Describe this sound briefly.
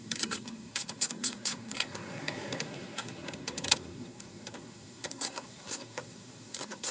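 Socket ratchet clicking in quick runs as a bolt is turned down, with scattered clicks and knocks of parts being handled.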